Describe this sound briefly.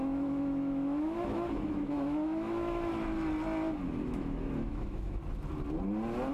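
BMW 320i E30 rally car's straight-six engine heard from inside the cabin, revving hard under load. Its pitch rises in repeated pulls that break off with sudden drops at gear changes and lifts, with stretches held at steady revs.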